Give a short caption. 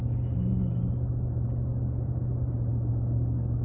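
Steady low drone of a car cruising at highway speed, heard from inside the cabin: engine and tyre-on-road noise.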